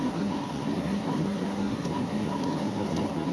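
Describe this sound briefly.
Steady mechanical hum holding several fixed tones over a faint hiss.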